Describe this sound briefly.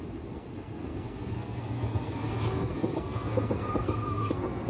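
Berlin U-Bahn small-profile train on the U2 approaching and passing close by.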